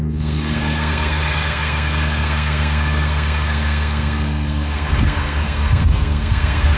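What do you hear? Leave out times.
Air hissing out of a pickup truck's rear air spring as it is let down: a short spurt.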